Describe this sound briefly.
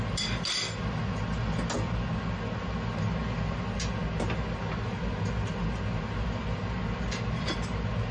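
Aluminium Yakkun DX roasting pot and its lid clinking and clanking as the lid is taken off and the foil packets are lifted off the wire rack.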